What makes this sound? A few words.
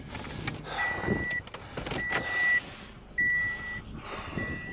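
car chime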